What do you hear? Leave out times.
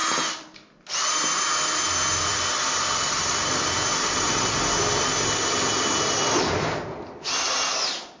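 Power drill driving self-tapping screws through sheet steel.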